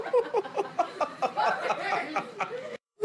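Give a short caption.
People giggling in quick rhythmic bursts.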